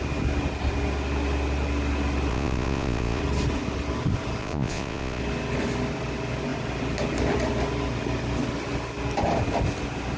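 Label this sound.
horn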